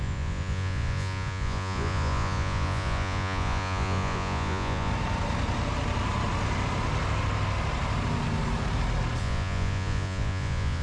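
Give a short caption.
Wind buffeting the built-in microphone of a camera on a motorcycle riding slowly through wet city traffic, with a steady heavy rumble over the motorcycle's engine and the traffic around it, including a truck alongside.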